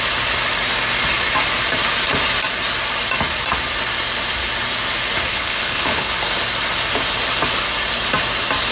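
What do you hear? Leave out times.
Chicken pieces sizzling as they sauté with garlic and onion in a hot pan, stirred with a wooden spoon.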